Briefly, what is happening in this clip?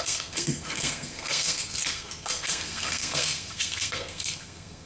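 Metal fork and spoon clinking and scraping against a plate of clams in their shells as spaghetti is twirled and eaten, in irregular clicks and clatters.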